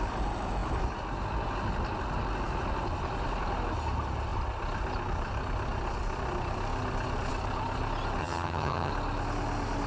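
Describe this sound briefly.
Ursus C-4011 tractor's four-cylinder diesel engine running at a steady, loud drone.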